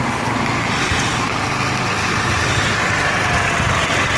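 Steady street noise from running vehicle engines, with a few faint ticks.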